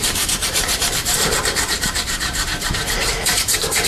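Small plastic brush scrubbing the fine fins of the Enermax Liqtech TR4 AIO's copper cold plate in soapy water, with quick, even back-and-forth strokes and one louder stroke about three and a half seconds in; the fins are being scrubbed to clear gunk from their blocked channels.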